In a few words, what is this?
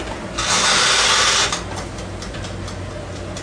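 oven timer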